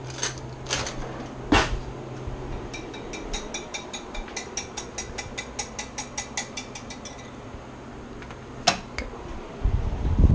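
A fork clinking against the side of a bowl. A few separate knocks come first, then a quick even run of about five taps a second, with the bowl ringing between them. A low bump near the end is the loudest sound.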